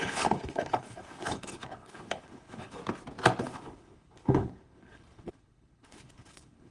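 Cardboard trading-card blaster box being opened and handled: rustling and scraping of the flaps, a sharp tap about three and a half seconds in, and a knock about a second later as the box is set down on the table.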